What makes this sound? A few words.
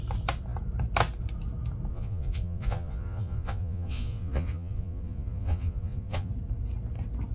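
tape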